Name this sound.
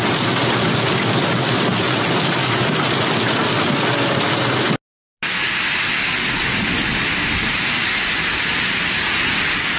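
floodwater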